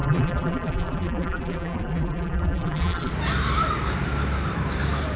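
A puppy gives a short, high yelp about three and a half seconds in, over a steady low rumble of traffic.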